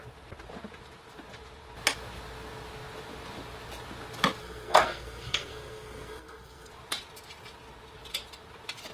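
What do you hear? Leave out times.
Scattered clicks and knocks of a Yamaha YZ125 dirt bike's plastic bodywork and its bolts being handled as the shrouds and panels are taken off.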